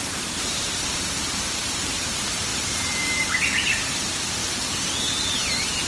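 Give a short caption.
Steady hiss of light rain, with forest birds calling over it.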